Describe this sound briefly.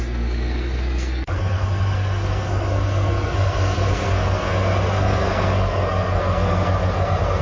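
Heavy diesel earthmoving machinery running steadily: a Komatsu D58P crawler bulldozer working soil alongside a loaded dump truck.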